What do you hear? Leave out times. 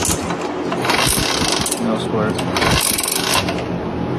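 A 1967 Gilera moped's engine and pedal drive being spun over by hand without firing.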